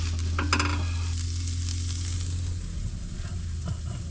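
Chorizo and scrambled eggs sizzling in a hot frying pan, with a spatula scraping through the food to scoop it out. A steady low hum stops about three seconds in.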